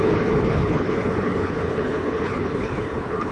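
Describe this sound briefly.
Motorcycle on the move: wind rush and the engine's steady note, fading gradually as the bike slows on the approach to a junction.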